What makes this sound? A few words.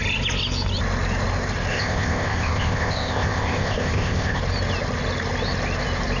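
birds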